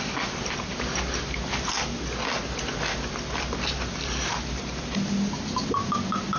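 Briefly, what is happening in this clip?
Close-up eating sounds: a person chewing noodles, with scattered light clicks of wooden chopsticks and a spoon against a ceramic bowl.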